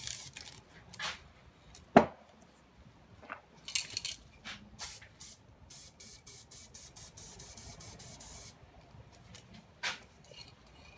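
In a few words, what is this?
spray can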